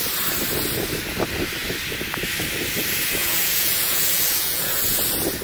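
Storm rain and wind noise heard from inside a car, with a steady hiss of tyres spraying through water on a wet road as cars pass.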